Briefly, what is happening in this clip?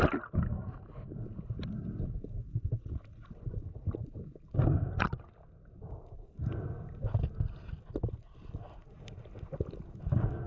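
Underwater sound heard through a diver's camera housing.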